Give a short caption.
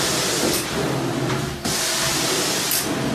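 Carpet-cleaning extraction wand spraying solution into a carpet and sucking it back up through the vacuum hose.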